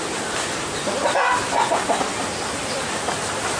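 A chicken clucking: one loud cluck about a second in, followed by a few softer, shorter clucks.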